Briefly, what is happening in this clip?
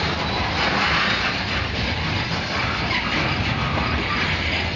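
Loaded coal cars of a long freight train rolling slowly past on steel rails, a steady noise of wheels on track with the cars creaking.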